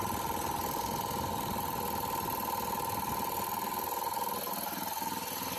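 Air compressor running: a three-cylinder pump driven by a 5 HP, 3450 rpm electric motor, pumping up the tank. A steady high tone sits over the pump's clatter.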